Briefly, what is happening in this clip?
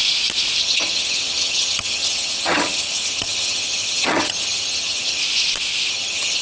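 Kral Puncher Pro .177 PCP air rifle being fired shot after shot.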